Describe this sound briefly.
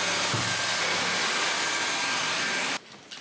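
Dyson cordless stick vacuum cleaner running steadily, a loud rushing hiss with a thin high whine on top.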